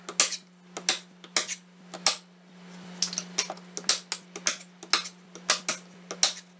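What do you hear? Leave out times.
Kitchen knife chopping and crushing garlic cloves on a wooden cutting board.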